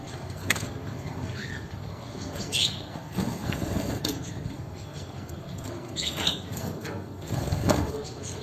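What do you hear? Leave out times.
Java sparrows fluttering about a wire cage: irregular short bursts of wingbeats and scuffling.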